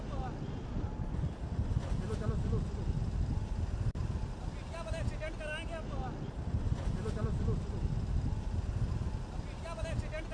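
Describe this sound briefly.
Road and wind noise from a convoy on the move: a loud, steady low rumble throughout. Shouted voices break in over it several times.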